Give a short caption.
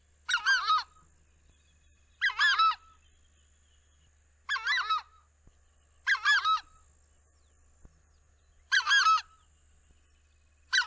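Southern screamer (chajá) calling.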